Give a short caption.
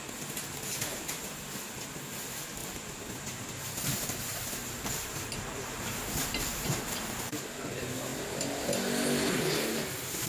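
Plastic-wrapped fabric rolls being carried and loaded onto a lorry's cargo bed: scattered knocks and thuds over a low, steady background.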